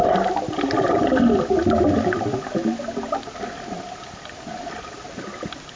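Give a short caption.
Muffled underwater sound picked up through an action camera's waterproof case: water gurgling and sloshing in irregular swells.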